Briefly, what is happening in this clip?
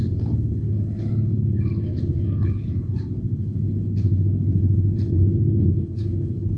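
Steady low hum with a few faint clicks and taps over it.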